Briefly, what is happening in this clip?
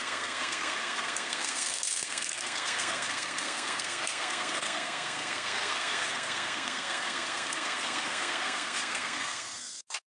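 Twin-shaft shredder running, its rotating cutter discs crunching and tearing plastic dolls and doll hair: a steady grinding noise under a low pulsing hum, with frequent small cracks.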